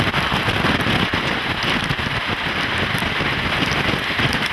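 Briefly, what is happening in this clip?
Rain and storm wind beating on a moving chase vehicle beside a tornado: a steady rushing noise with many scattered sharp taps of drops or small stones striking it.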